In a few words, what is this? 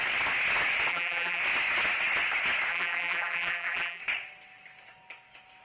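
audience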